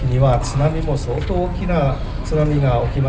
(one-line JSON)
{"title": "National Chiang Kai-shek Memorial Hall, Taipei - anti–nuclear power", "date": "2013-06-14 19:11:00", "description": "Japanese anti–nuclear power activists, 菊地洋一（きくち よういち), Sony PCM D50 + Soundman OKM II", "latitude": "25.04", "longitude": "121.52", "altitude": "8", "timezone": "Asia/Taipei"}